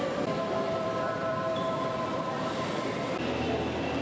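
A loud, steady, machine-like noise of rumble and hiss, with a few held whining tones running through it.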